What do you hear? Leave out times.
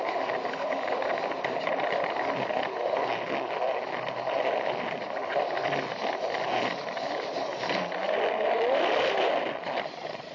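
Plarail toy train's small battery motor and gearbox running steadily.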